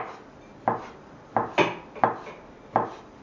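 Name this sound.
kitchen knife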